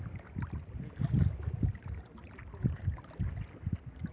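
Shallow seawater sloshing and splashing around legs wading through it, in irregular surges, with wind buffeting the microphone.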